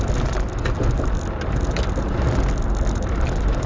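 Steady low rumble of a car cabin, with irregular crisp clicks and crunches of crunchy fried food being chewed close to the microphone.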